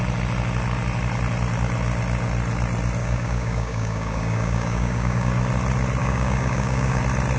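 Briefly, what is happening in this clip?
Diesel tractor engines, a Massey Ferguson 241 among them, running hard under heavy load as they haul an overloaded sugarcane trolley through mud.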